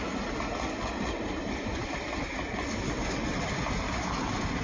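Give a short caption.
A passenger train's coaches running past a station platform at speed: a steady, loud rumble and clatter of wheels on the rails.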